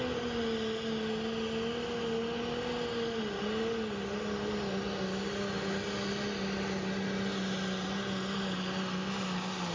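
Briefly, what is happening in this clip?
Turbocharged diesel engine of an International 1066 pro stock pulling tractor running at full throttle while pulling a weight-transfer sled.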